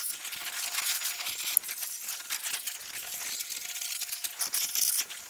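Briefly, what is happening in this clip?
Pressure washer jet spraying a UTV's tyre, suspension and body panels during a pre-wash: a steady hiss of spray with uneven spattering and crackle as the jet moves over the surfaces.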